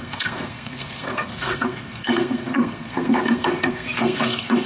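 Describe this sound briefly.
Ratcheting combination wrench clicking in short, irregular runs as it turns a brake-line fitting nut, with metal clinks of the spanners against the fitting.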